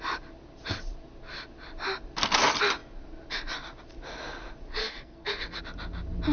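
A young woman breathing hard in short, sharp gasps and pants, the loudest gasp about two and a half seconds in. A low rumble swells in over the last two seconds.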